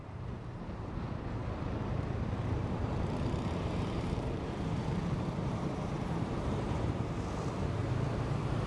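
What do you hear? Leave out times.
Motorbike engine running steadily on the move.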